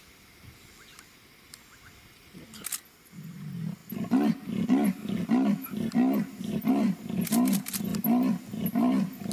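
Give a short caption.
Female leopard giving her sawing call.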